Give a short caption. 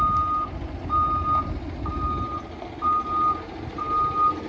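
Freightliner M2 sweeper truck's diesel engine running.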